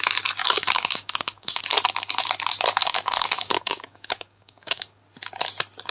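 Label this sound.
candy wrapper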